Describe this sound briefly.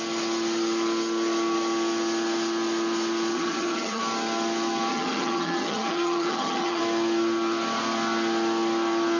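Pneumatic conveyor running steadily with a droning hum and whine.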